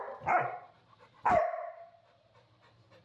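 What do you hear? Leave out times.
Rottweiler barking aggressively at close range, lunging at the camera.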